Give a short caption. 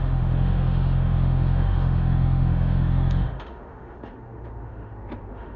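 Honda CBR650R's inline-four engine idling steadily.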